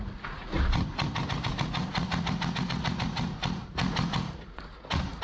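Airsoft gun firing: a few single shots, then a full-auto burst of about ten shots a second for roughly two seconds, followed by a few scattered shots near the end.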